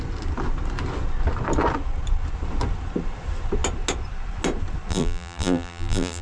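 A run of sharp knocks, about two a second, in the second half, over a steady background hiss.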